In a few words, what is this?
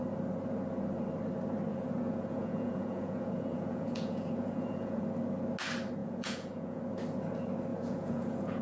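tweezers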